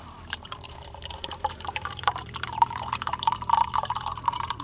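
Water poured from a stainless steel kettle into a stainless steel camping mug: trickles and splashes at first, then a steady pour from about two seconds in as the mug fills.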